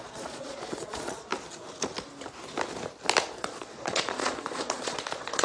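A sheet of paper being folded and creased by hand, rustling and crinkling in quick irregular crackles.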